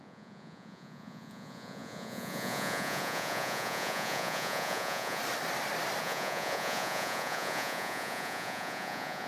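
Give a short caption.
High-speed train passing through a station without stopping.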